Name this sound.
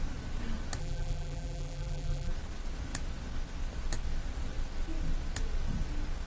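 computer mouse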